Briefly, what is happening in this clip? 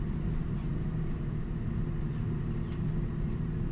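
JCB Fastrac tractor engine running steadily under load while pulling a set of harrows.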